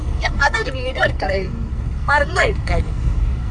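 People talking over the steady low rumble of a road vehicle.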